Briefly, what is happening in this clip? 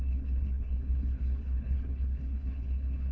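Car engine and road noise heard from inside the cabin while driving at a steady pace: a constant deep rumble with no revving.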